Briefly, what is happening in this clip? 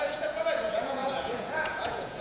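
People's voices calling out and talking over one another, fairly high-pitched, echoing in a large hall.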